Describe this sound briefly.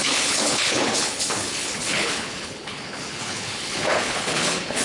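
Sheet of kraft paper rustling and a long wooden ruler sliding and scraping across it, as the paper is handled and marked out on a table. There are irregular swishes and a few light knocks as the ruler is shifted and set down.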